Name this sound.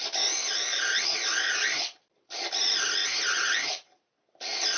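cordless drill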